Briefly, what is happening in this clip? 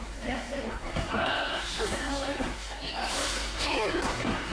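Several people talking at once, mostly children's voices, with sharp slaps of punches landing on padded focus mitts scattered throughout.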